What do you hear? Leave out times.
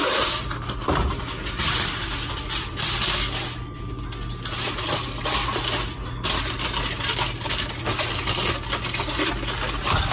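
Heavy-duty aluminum foil being pulled from its box, torn off and crinkled as it is handled and folded.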